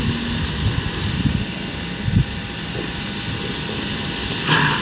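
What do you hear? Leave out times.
Rogers K class 4-4-0 steam locomotive No. 88 approaching at low speed.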